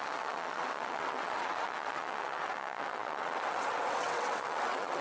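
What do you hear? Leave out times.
GO Transit bilevel commuter train rolling past: a steady rush of wheel and rail noise.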